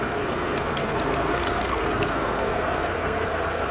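Steady rain falling, with a patter of separate drops over an even rush.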